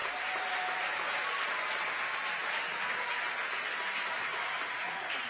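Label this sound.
applause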